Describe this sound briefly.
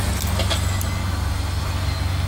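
LaTrax Rally 1/18-scale electric RC car running on an asphalt track.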